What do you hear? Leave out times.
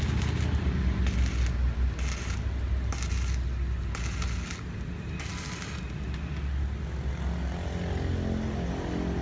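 Gasless (flux-cored) MIG welder, a Weldcom Multimag V2000, crackling at the arc as beads are laid on a steel bar.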